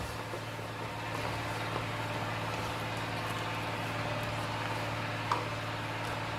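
A steady low mechanical hum with an even hiss over it, and one light click about five seconds in.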